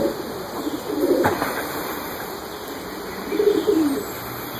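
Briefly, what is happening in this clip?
Domestic pigeons cooing over and over in low, repeated calls.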